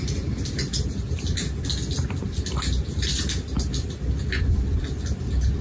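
Crackling log-fire sound from a fireplace video played on a TV: irregular small pops and snaps over a soft, steady low rumble.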